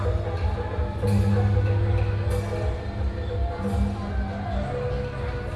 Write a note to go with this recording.
Festivals, Walking on the road, Variety show, Keelung Mid.Summer Ghost Festival